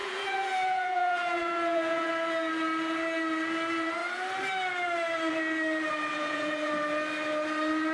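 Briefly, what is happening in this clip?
Compact router cutting a curved line through OSB sheathing. Its motor whine sags and wavers in pitch as it labours through the cut, rises again as the cut finishes.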